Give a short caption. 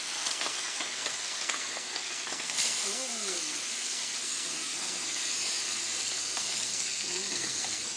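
Fish frying in hot oil in a wok.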